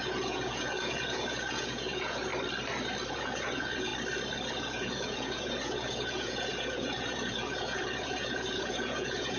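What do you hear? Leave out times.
Truck-mounted borewell drilling rig running steadily: a constant mechanical din with a few steady tones, and no pause or change in pace.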